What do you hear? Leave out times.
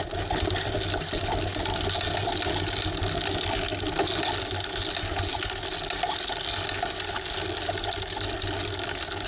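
A bicycle ridden along a rough path: steady rattling and clicking of the bike and camera mount over the ground, with tyre noise.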